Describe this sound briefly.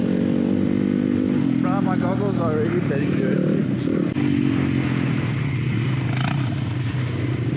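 A Yamaha dirt bike's engine is ridden hard over rough ground, with the revs rising and falling continuously as the throttle is worked.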